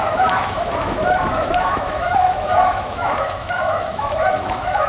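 A pack of beagles baying as they run a rabbit, many overlapping voices calling without a break. A few faint ticks of frozen rain hitting a coat.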